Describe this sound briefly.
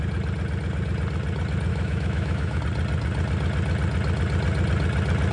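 Honda VTX1300 V-twin engine idling steadily after its carburetor cleaning and vacuum-leak repair.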